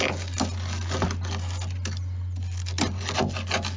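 Screwdriver tip poking and scraping at the rust-rotted steel of a Chrysler Valiant VG's A-pillar and sill, giving a series of short, sharp scrapes and crunches as the rotten metal gives way.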